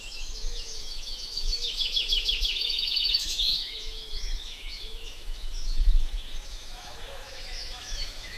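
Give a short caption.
Woodland birdsong: several songbirds singing over one another.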